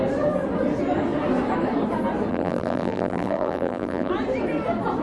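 Steady background chatter of many people talking at once in a busy café, with no single voice standing out.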